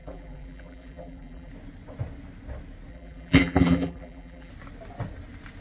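Soft knocks as the last pieces of boiled tripe drop from a metal bowl into a frying pan, then a short clatter of metal cookware about three and a half seconds in.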